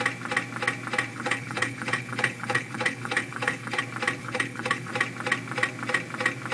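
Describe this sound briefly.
MM-5 coffee-cup Stirling engine running on hot water.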